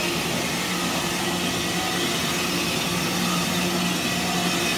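Automatic dish-head polishing machine running: its electric motor and belt-driven polishing head hum steadily over an even hiss as the head works the inside of a steel dished head.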